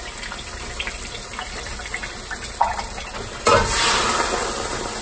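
Water swirled in an emptied metal cheese-sauce can. About three and a half seconds in there is a sharp knock as the can is tipped against the skillet. Then a sizzling hiss as the cheesy water pours into the hot skillet of cheese sauce; the hiss fades.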